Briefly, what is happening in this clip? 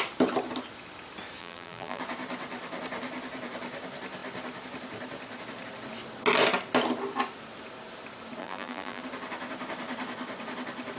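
Colored pencils scratching over paper in quick back-and-forth shading strokes.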